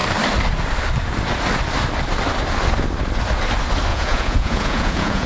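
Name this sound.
wind noise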